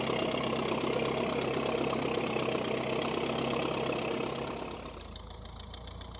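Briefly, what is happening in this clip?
Four-cylinder engine of a homemade tractor built from a 1927 Ford Model T, running steadily with an even firing beat as it pulls a walking plow through sod.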